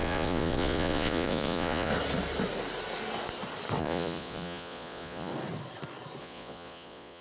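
HO-scale model of an EH10 electric locomotive running on the track: its wheels rumble and clatter on the rails, loudest at first, with a brief louder swell about three and a half seconds in, then fading away.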